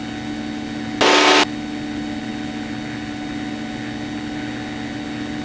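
A Cessna 172's engine and propeller drone steadily, heard through the cockpit headset intercom. About a second in, a brief, loud burst of radio static cuts in and stops after less than half a second.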